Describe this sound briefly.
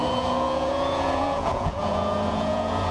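Historic touring race car's engine heard from inside the stripped, caged cabin, revving up through the gears.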